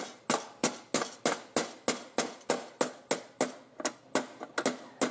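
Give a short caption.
Ball peen hammer striking a sheet-metal patch set into a lawnmower deck.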